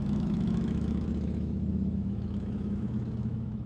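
A steady, low engine hum, such as a motor vehicle idling.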